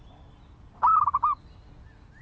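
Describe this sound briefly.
Zebra dove calling.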